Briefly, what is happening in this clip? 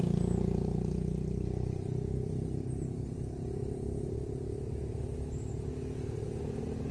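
Motor vehicles passing on the road, engine noise swelling and fading away.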